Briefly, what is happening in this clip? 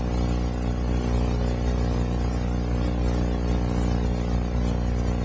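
A steady low hum with many evenly spaced overtones, holding level without change.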